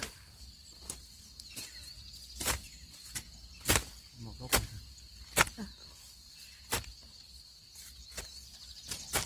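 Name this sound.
knocks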